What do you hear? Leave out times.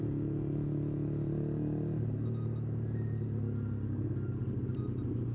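A 150 cc single-cylinder sport motorcycle engine running steadily at low speed in slow traffic, heard from the rider's helmet-mounted camera.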